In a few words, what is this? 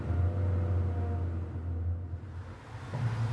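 car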